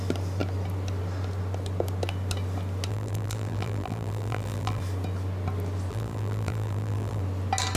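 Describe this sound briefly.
A few scattered light clicks of wire whisks against a stainless steel bowl while thick mango mousse base is poured into whipped cream.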